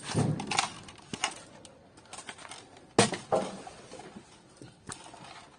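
Handling noises: a few separate knocks and clicks with faint rustling between them, the loudest a sharp click about three seconds in.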